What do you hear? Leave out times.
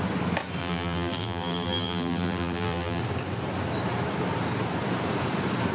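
Steady road-traffic noise with short vehicle-horn toots.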